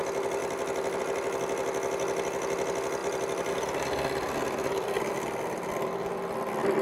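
Steinel SH4 horizontal milling machine face-milling a steel plate: the spinning cutter head with indexable carbide inserts cuts steadily, with a rapid even pulse over a steady hum. The inserts are no longer sharp.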